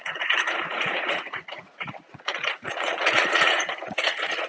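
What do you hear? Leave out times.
Shopping cart rattling as it is pushed across a tiled store floor, stopping and starting several times.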